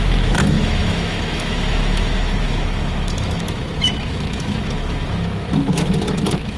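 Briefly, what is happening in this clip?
Engine of a classic car running, heard from inside the cabin as a steady low rumble that swells and eases, with a few sharp clicks and knocks.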